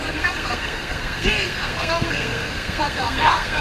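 Busy city street ambience: scattered voices of passers-by over a steady hum of traffic, with a voice saying "yeah" near the end.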